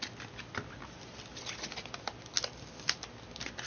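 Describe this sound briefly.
Panini Mosaic trading cards being flipped through by hand, one sliding over the next: faint rustles and soft clicks.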